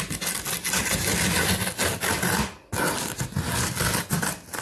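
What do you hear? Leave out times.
Small scissors cutting through packing tape on a cardboard box: a run of snips and scrapes as the blades work along the tape.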